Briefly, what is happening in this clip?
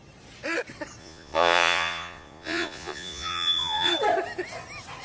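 A dog whining and barking in short cries, with a man's voice among them.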